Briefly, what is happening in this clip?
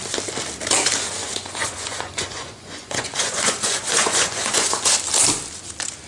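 Yellow paper mailing envelope crinkling and rustling in irregular bursts as it is handled.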